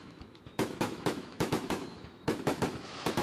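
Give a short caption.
Aerial fireworks display.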